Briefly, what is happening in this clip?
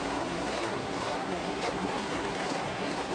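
Reel-to-pack continuous-stationery converter, a web printing machine for business forms, running steadily: a dense, even mechanical clatter with faint light ticks repeating through it.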